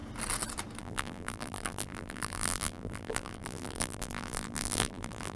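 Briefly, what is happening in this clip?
Poker chips clicking irregularly as they are handled and shuffled at the table, over a faint steady room hum.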